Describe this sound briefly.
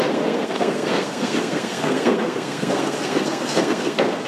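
Claas Lexion 670 combine harvester running steadily as it cuts barley, with wind buffeting the microphone.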